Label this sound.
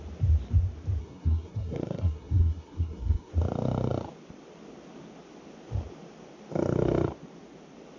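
horse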